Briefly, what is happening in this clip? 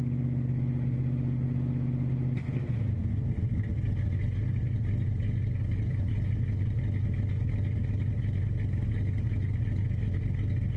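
1978 Chevrolet pickup's engine running, heard from behind the truck.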